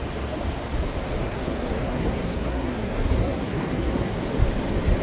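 Steady rushing noise of wind outdoors, with no clear bird calls or tapping standing out.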